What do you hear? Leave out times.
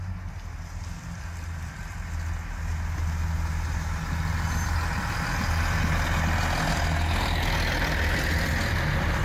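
Three-car Class 165/166 Turbo diesel multiple unit passing slowly. Its underfloor diesel engines run with a steady low hum over wheel and rail noise, growing louder as it draws alongside.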